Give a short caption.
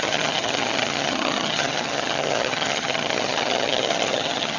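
Off-road enduro motorcycle engine running close up as the bike rides a rough forest track, its pitch rising and falling over and over with the throttle.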